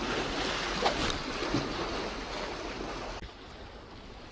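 Sea waves washing on the shore with wind on the microphone: a steady rushing noise whose hiss grows duller about three seconds in.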